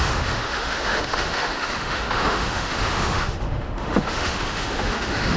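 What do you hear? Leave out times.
Wind buffeting the camera's microphone and skis sliding over groomed snow during a downhill run: a steady rushing noise with a low rumble, dropping away briefly a few times.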